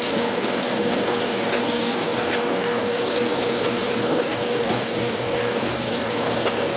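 Hand sanding of an old pickup tailgate's sheet metal with fine 1200-grit sandpaper: a steady scratching with a few light ticks, over a steady low hum.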